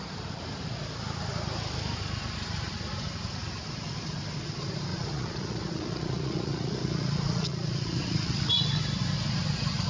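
A motor vehicle's engine running with a low hum that slowly grows louder, its pitch bending a little around the middle. A short high squeak cuts in about eight seconds in.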